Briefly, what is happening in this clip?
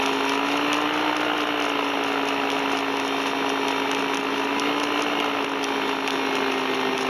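Tandem paramotor's engine and propeller running steadily in flight, a drone that wavers slightly in pitch.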